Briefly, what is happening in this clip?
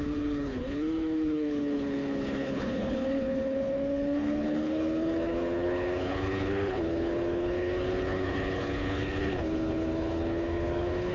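Honda CBR650R inline-four engine heard from on the bike with wind rush.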